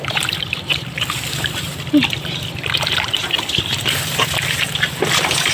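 Hands groping through shallow muddy water: small splashes, sloshing and trickling water, with scattered wet clicks that grow busier about halfway through.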